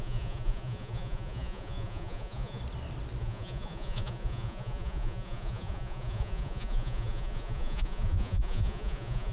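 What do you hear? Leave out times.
American red squirrel cracking and chewing sunflower seeds close to the microphone, with scattered small sharp clicks, over a steady low rumble.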